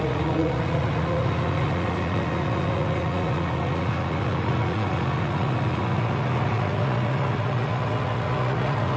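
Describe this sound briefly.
Lawn mower engine running steadily under mowing load.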